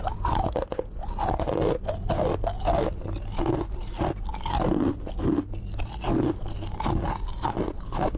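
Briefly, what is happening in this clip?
A person biting and chewing white, opaque frozen ice close to the microphone, crunch after crunch without a pause.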